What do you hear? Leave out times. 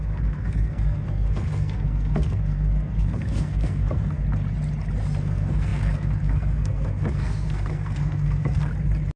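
Wind buffeting the microphone on a moving pedal kayak, a steady deep rumble.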